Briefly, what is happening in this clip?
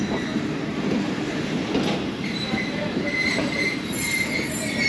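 Passenger train coaches rolling slowly into a station, with a steady rumble and many short clicks of the wheels over rail joints.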